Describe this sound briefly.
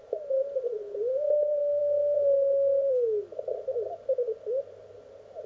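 Morse code (CW) signals heard through an Elecraft K1 transceiver's receiver as the dial is tuned across the band through the narrow filter: keyed beeps from several stations, their pitch sliding up or down as each is tuned past.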